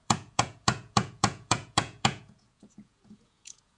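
Hammer blows on a steel rod held against a wardrobe-door roller's axle pin, knocking at the pin to free the wheel from its steel bracket: nine quick strikes about three a second, then a few lighter taps.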